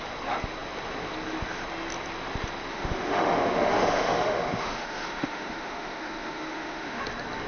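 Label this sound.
balloon burner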